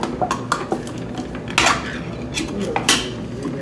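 Metal food cans handled on a counter and their pull-tab lids popped open and peeled off: a string of sharp metallic clicks and clanks, the loudest two at about two and three seconds in.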